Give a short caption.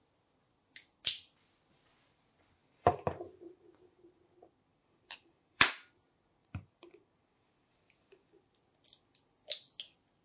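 Sharp cracks and taps of eggs being broken on a glass mixing bowl, with clinks of glass.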